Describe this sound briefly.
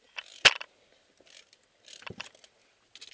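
Irregular metallic clinks and scrapes of climbing gear on a steel safety cable, mixed with boots and hands scraping on loose limestone and scree.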